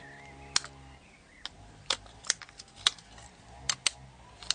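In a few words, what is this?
aluminium sheet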